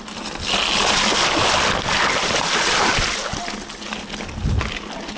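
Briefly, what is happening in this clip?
Mountain bike tyres splashing through a shallow puddle on a stony trail.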